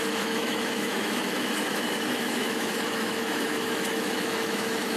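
Mini dal mill (pulse dehusking machine) running steadily: a continuous machine hum with one strong mid-pitched tone.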